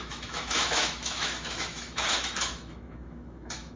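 Paper rustling and crinkling as a sheet of assembly instructions is handled and turned over, in a run of crackly bursts that die down after about three seconds.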